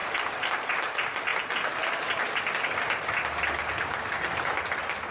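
A stadium crowd of baseball fans clapping and applauding together, a dense, steady patter of many hands.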